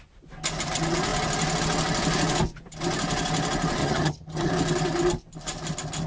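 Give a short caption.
Industrial sewing machine stitching a seam along a denim jeans pocket bag.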